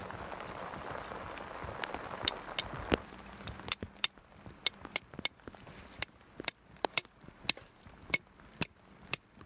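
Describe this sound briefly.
Tent pegs being driven into waterlogged ground with a metal-headed peg hammer: runs of rapid, sharp, ringing strikes.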